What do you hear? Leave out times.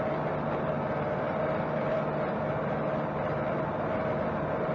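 Tractor engine running steadily while driving a bush hog (rotary cutter) through brush, heard close from the operator's seat.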